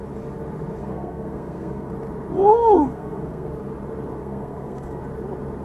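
Steady traffic drone from the toll-road bridge overhead. About halfway through, a short wordless call rises and falls in pitch once.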